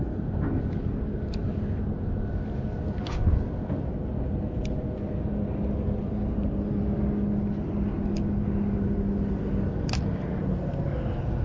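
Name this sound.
engine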